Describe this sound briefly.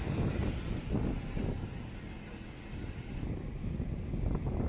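Road traffic going by.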